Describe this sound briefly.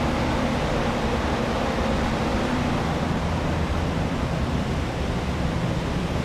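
Several centrifugal air movers (carpet-drying blowers) running together in a steady rushing whoosh with a low hum underneath, drying out a water-damaged building.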